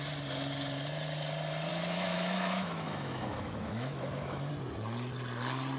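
Dirt-track race car engine at high revs, its pitch climbing, then falling away sharply about two and a half seconds in as the driver lifts off, and coming back steady on the throttle a couple of seconds later.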